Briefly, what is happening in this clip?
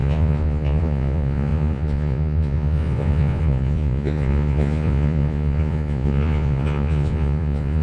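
Norfolk Southern freight train of container-laden well cars rolling past: a steady low rumble of steel wheels on rail with light clicking over the rail joints.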